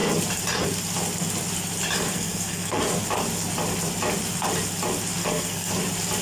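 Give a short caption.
Chicken strips and chopped tomatoes sizzling in a frying pan with a steady hiss, while a wooden spoon stirs them, scraping against the pan in irregular strokes.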